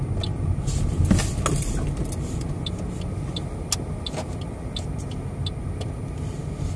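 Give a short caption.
Car being driven.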